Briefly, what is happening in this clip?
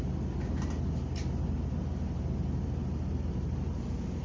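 Inside a New Flyer XN40 natural-gas city bus under way: a steady engine and drivetrain drone.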